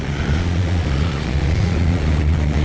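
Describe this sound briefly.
Fire engine siren wailing.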